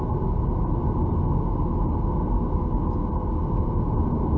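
Boeing 737-800's CFM56-7B jet engines idling, a steady rumble heard from inside the cabin.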